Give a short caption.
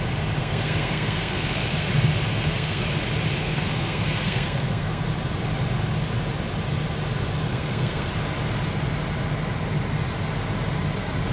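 Automatic car wash heard from inside the car cabin: a steady low hum throughout, with water spraying against the windshield and body.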